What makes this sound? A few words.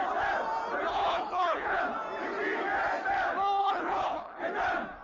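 crowd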